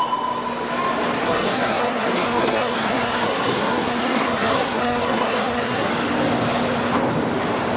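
1/10-scale RC cars racing on a dirt track: a steady mix of small-motor whine and tyre noise, with a high steady tone fading out about half a second in.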